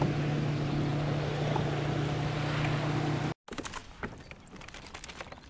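A boat motor drones steadily at one low pitch under wind and water noise, and cuts off abruptly about three and a half seconds in. After that there is quieter water and wind with a few light clicks and taps.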